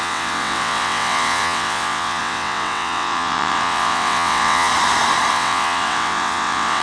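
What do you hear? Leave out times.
Handheld heat gun running on high: a steady rush of blown air over a motor hum, swelling and easing a little as the nozzle is moved along the plastic trim.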